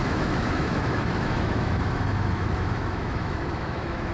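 Motorcycle riding at road speed: wind rushing over the microphone with the engine running underneath, easing off a little toward the end as the bike slows.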